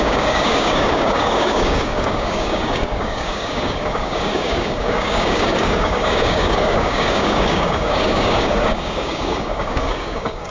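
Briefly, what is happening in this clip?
Union Pacific streamlined passenger cars rushing past close by at about 75 mph: a steady roar of wheels on rail and air, with wheel clatter.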